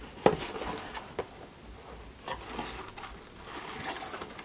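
Cardboard toy box with a plastic blister window being handled and turned over: a few soft scattered taps and light rustling.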